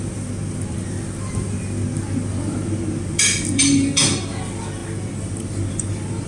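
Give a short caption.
Restaurant dining-room ambience: a steady low hum under faint background conversation.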